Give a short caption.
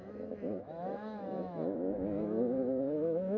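85cc two-stroke motocross bike engines revving up and down through the gears, more than one at a time.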